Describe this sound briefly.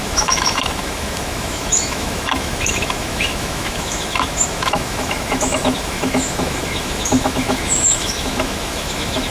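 Small songbirds calling with scattered, high, thin chirps.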